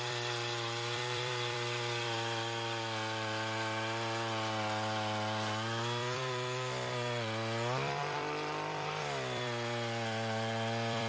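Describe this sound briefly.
Two-stroke engine of an Eskimo gas ice auger running at full throttle while drilling through lake ice.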